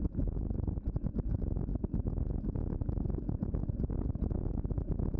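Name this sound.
wind noise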